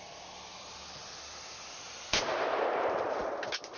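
A hiss that grows steadily louder, then a sudden loud bang a little over two seconds in, like a gunshot, its noise dying away over a second or so, followed by a few sharp clicks near the end.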